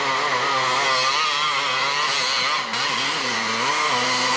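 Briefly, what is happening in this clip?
500cc-class ATV engine revving hard on a steep hillclimb, its pitch rising and falling again and again as the throttle is worked and the wheels spin and grip.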